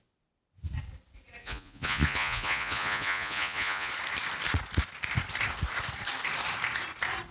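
Audience applauding: after a short silent gap, many hands start clapping about two seconds in and keep up a dense, steady applause that dies away near the end.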